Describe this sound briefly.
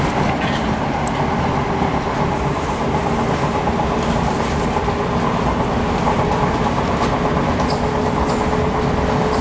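Southeastern Class 465 Networker electric train running at speed, heard from inside the carriage: a steady rumble of wheels on track, with scattered clicks over rail joints and points and a faint steady whine.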